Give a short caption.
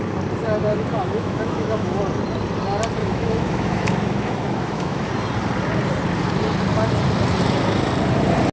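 Steady road traffic from a city street.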